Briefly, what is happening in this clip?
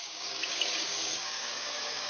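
Cordless drill boring holes through a wooden vise jaw.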